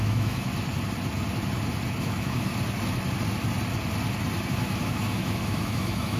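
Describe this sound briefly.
Car engines running at a car meet.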